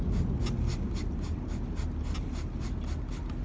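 Plastic trigger spray bottle pumped in quick repeated squirts, about five or six a second, misting water onto perlite rooting medium for succulent cuttings; the squirts thin out toward the end.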